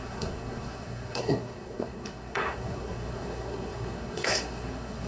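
A few scattered light clicks and taps of a crescent wrench and small metal reel parts as the line guide pawl cap is loosened and removed from a baitcasting reel, the sharpest click near the end.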